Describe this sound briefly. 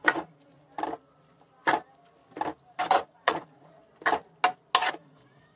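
Metal spoon clinking and scraping against a metal kadai while chopped onion, tomato and capsicum are stirred together with tomato sauce.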